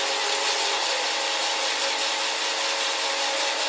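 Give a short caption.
Air-resistance flywheels of several Concept2 rowing machines whirring faintly and steadily under continuous rowing.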